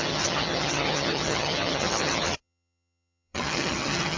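Water pouring steadily from a burst pipe through a broken-open ceiling, a continuous rushing hiss. It cuts off abruptly a little past halfway, and after about a second of silence a different steady rushing noise begins.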